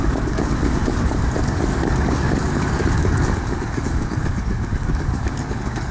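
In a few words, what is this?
horse hooves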